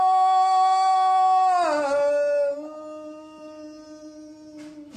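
A man singing unaccompanied. He holds one long, loud note for about two seconds, then slides down to a lower note that he holds, growing faint, for about three seconds more.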